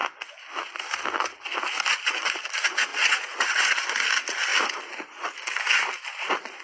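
Shaved ice being chewed in the mouth: a dense, continuous crunching and crackling that thickens about half a second in and thins out near the end.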